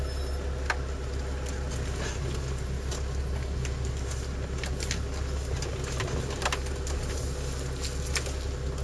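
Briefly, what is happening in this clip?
Off-road 4x4's engine running steadily, heard from inside the cab, with scattered sharp knocks and rattles as it crawls over a rough forest track.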